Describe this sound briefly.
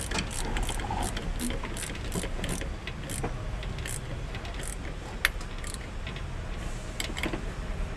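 Small hand ratchet clicking in short, irregular runs as it turns a bolt on the head of a diesel fuel filter and water separator housing, over a steady low rumble.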